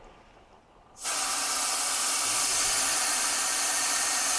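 Air hissing steadily out of an off-road tyre through its valve as the tyre is aired down for rough ground, starting suddenly about a second in.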